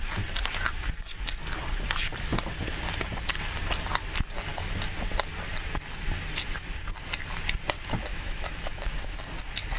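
Close-up chewing of a mouthful of raw black sesame seeds: dense, irregular crackling clicks as the tiny seeds crack between the teeth, over a steady low hum.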